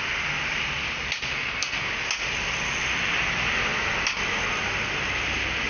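Steady hiss of drizzling rain, crossed by four sharp metallic taps of hand tools as mechanics work at a coach's rear wheel during repairs.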